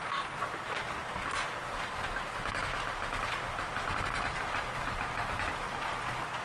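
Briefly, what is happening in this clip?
HO-scale model train running on the layout's track, its wheels clicking over rail joints and turnouts.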